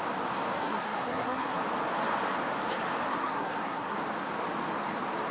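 Airbus A319's twin jet engines running at idle as the airliner taxis and turns onto the runway: a steady rushing hum with a faint, even drone beneath it.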